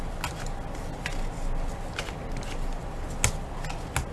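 Trading cards being flipped through one at a time in gloved hands, with a few soft, irregularly spaced clicks as cards slide off the stack.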